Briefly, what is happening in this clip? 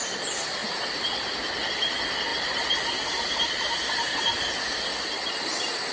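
Outdoor ambience of insects chirping in a quick, even repeating pattern, with a few short bird chirps.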